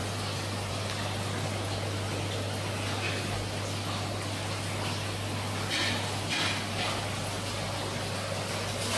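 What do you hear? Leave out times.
Saltwater aquarium's water circulation running steadily, a constant rush of moving water over a low hum from the pump.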